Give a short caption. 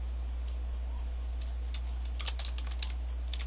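Keystrokes on a computer keyboard, tapped in short uneven runs as a word is typed in, over a steady low hum.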